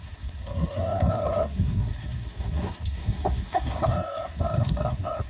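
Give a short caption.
White Leghorn chickens calling softly.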